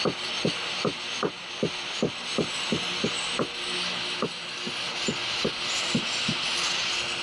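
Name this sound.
tool tapping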